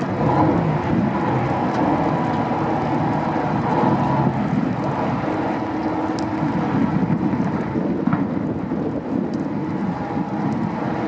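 Ice calving off the face of Blackstone Glacier, a tidewater glacier: a long, low, steady rumble of ice breaking and falling into the water, with a faint constant hum underneath.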